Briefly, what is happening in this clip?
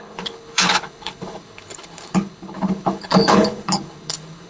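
Power drill boring through the steel plate of an old lawnmower blade.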